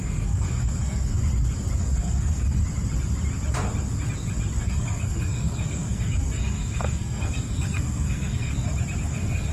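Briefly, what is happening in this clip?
Evening outdoor ambience of insects: a steady high buzz and a pulsing chirp run throughout, over a low steady rumble.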